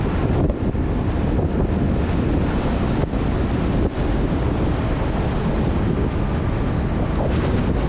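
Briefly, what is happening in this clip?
Truck driving at road speed: a steady low rumble of engine and tyres under heavy wind rush on the microphone.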